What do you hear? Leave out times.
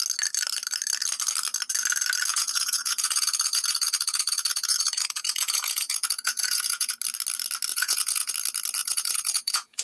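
Long fingernails rapidly tapping and scratching on a small metal lipstick case.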